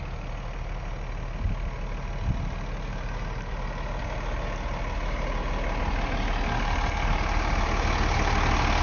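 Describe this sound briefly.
MAN TGX 18.660 truck's 15.2-litre straight-six diesel engine idling steadily.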